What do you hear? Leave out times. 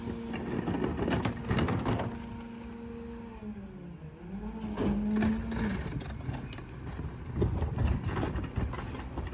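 Mack MRU garbage truck's rear-loader packer running.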